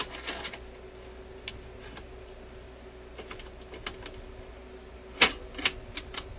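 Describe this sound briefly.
Metal levers and linkages of a record-changer mechanism clicking as they are moved by hand.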